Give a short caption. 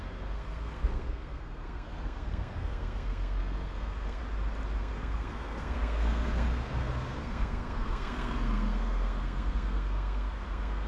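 City street traffic with a steady low rumble.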